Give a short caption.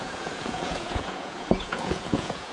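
Sur Ron electric dirt bike ridden fast over a leaf-covered dirt trail: steady tyre and wind noise on the microphone, with knocks and rattles as the bike hits bumps.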